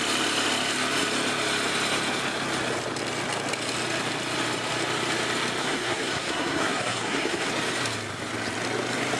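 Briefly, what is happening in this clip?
ATV engine running steadily under the rider as it drives a rough dirt trail, with a band of steady low engine tones under a broad rushing noise.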